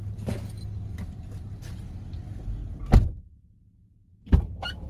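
Steady low rumble of a car on the road, heard from inside. About three seconds in it is cut by a sharp click and a second of silence, then another sharp click, and the rumble resumes.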